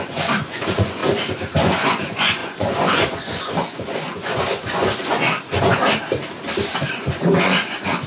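A pug's breathing and small vocal noises in an irregular run of short, hissy huffs, about two a second, as it darts at and away from a toy it is nervous of.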